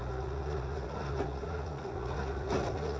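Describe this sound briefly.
Kubota M6040SU tractor's diesel engine running steadily under load as its disc plow cuts through dry, cloddy soil, with scattered clicks and crunches of soil against the discs.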